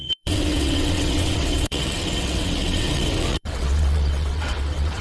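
Steady low rumble of street traffic, cut into short pieces by abrupt breaks, with a short high beep just before the first break.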